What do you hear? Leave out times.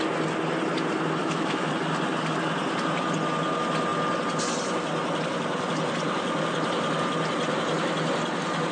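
Eight-line V-fold facial tissue interfolding machine running steadily: a continuous, dense mechanical noise with a faint steady tone above it.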